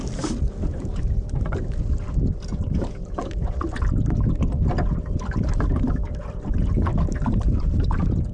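Gusty wind buffeting the microphone aboard a small boat, with water slapping and small knocks against the hull, over a faint steady hum.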